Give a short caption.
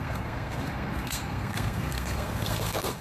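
Dogs chewing raw turkey carcass, bones crunching and cracking in irregular clicks.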